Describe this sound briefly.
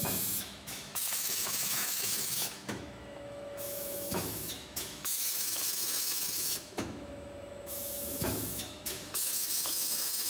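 12-station rotary bakery machine with twin heads running through its cycle.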